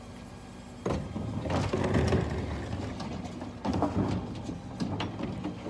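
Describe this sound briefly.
Rear-loading refuse truck with twin bin lifts working a bin collection: the engine runs under the lift, with repeated clanks and bangs as wheelie bins are lifted and tipped.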